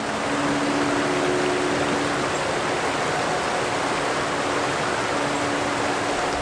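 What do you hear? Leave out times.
Steady rushing of a shallow mountain stream running over rocks.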